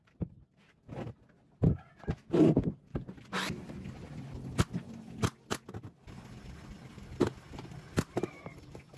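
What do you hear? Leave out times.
Pneumatic brad nailer firing again and again, sharp shots in quick runs, driving nails into plywood joints.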